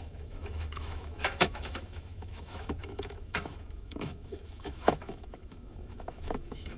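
Scattered sharp clicks and light knocks of plastic SATA cable plugs and the metal drive being handled while the connectors are pushed onto a 3.5-inch hard drive's ports. A low steady hum runs underneath.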